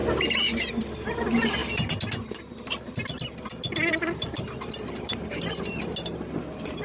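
Hand tools working on metal at a 4x4's wheel hub, with a run of sharp metallic clicks and clinks from about two seconds in, like a ratchet wrench or tools knocking on the hub. A few high squeaks come near the start.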